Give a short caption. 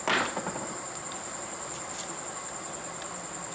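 A few light knocks and clatters of hands handling an amplifier board and a soldering gun.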